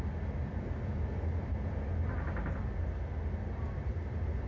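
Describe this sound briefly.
Steady low rumble of a passenger train running along the track, heard from inside the carriage.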